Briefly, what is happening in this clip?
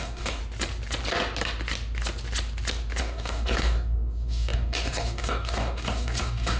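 A tarot deck being shuffled overhand by hand.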